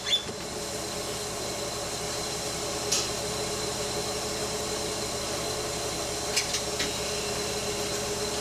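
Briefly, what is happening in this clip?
Diesel railcar engine idling steadily while the train stands at a platform.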